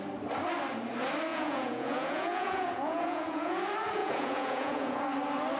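Porsche 911 GT3 rally car's naturally aspirated flat-six engine working hard through tight bends, its pitch rising and falling again and again as the driver accelerates, lifts and changes gear.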